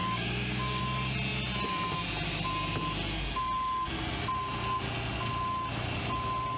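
Backup alarm on a 2016 Ottawa YT30 yard truck, beeping steadily about once a second as the truck reverses, over its diesel engine running.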